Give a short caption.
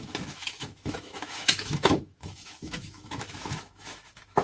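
White cardstock being folded and handled by hand: irregular rustling and crackling of the stiff card as its sides are bent along the scored lines, with a few louder rustles scattered through.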